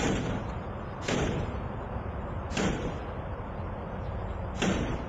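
A steel crowbar striking a window security screen four times, sharp hits about one to two seconds apart, each with a brief ringing decay.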